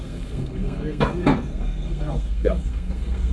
cafe bar, familiar atmosphere, people having breakfast, dinner or beer.
Hamburg, Germany